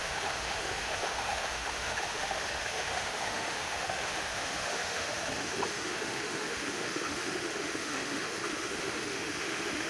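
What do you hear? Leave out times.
Steady rushing of water swirling down a large whirlpool vortex.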